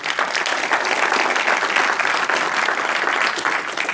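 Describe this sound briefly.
Audience applauding.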